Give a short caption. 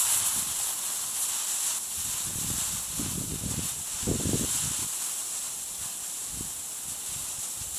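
A 75/25 potassium nitrate and sugar smoke mixture burning down with a steady hiss.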